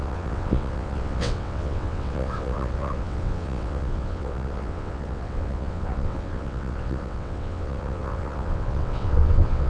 Outside evening ambience: crickets, dogs barking, evening light breeze, doors creaking open in the distance. OWI. Recorded with a Rode Ntg-2 dynamic microphone and Zoom H6 recorder. Post processed to take away excess gain noise. Recorded in the Vorna Valley neighborhood.